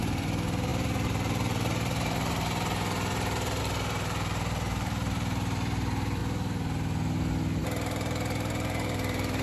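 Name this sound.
engine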